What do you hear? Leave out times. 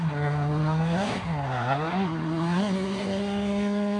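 A drift car's engine revving, its pitch dropping and climbing again several times as the throttle is worked.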